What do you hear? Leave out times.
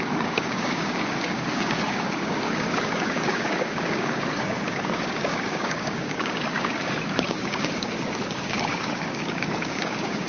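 Steady rush of water in a concrete trout raceway, with scattered small splashes from a dense crowd of trout thrashing at the surface.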